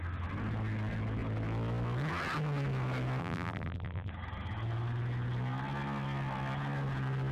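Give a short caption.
John Deere Liquifire snowmobile's two-stroke engine running under throttle, opened up and eased off again and again.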